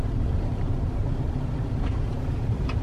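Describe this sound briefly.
Steady low rumble of engine and road heard inside a car's cabin while riding, with a few faint clicks.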